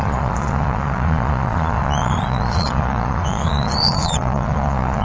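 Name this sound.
bird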